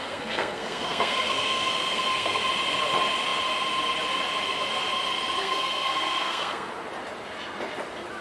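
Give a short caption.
E131-600 series electric train arriving slowly alongside the platform, with rolling wheel-and-rail noise.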